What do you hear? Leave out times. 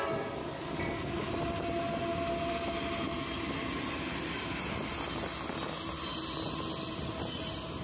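Norfolk Southern freight train at a crossing.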